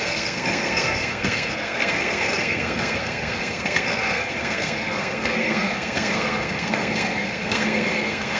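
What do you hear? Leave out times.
Inline skate wheels rolling on an asphalt road: a steady rolling rumble and scrape.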